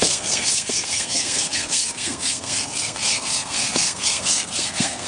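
Rhythmic rasping strokes, about three a second, like something being sawn or scraped back and forth.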